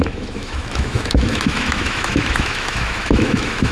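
Audience applauding, a light steady patter of clapping, with two dull thumps about one and a half seconds in and again near the end.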